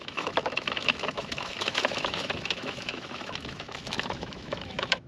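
Live yabbies clattering as a wet mesh net full of them is shaken out into a plastic esky: a dense crackle of shells and claws tapping on plastic and mesh, cutting off suddenly just before the end.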